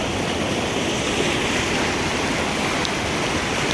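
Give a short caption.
Whitewater river rapids, water rushing over rocks and through standing waves, a steady, unbroken rush of water.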